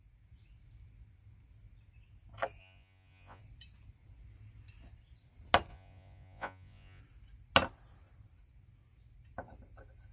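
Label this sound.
branding iron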